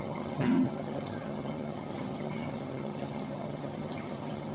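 Eating sounds: faint chewing and mouth clicks from people eating pizza and chicken wings, over a steady low hum. About half a second in there is one short, loud vocal sound.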